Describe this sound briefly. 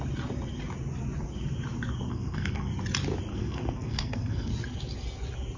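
Small dog chewing and crunching a small treat, with irregular sharp crunches.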